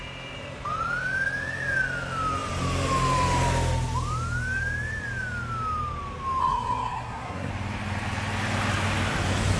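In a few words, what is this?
vehicle siren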